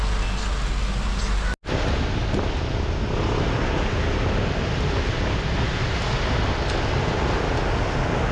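Steady cabin noise from a vehicle driving in heavy rain: a low engine and road drone at first, then, after a brief break about one and a half seconds in, an even rush of rain, tyre and wind noise.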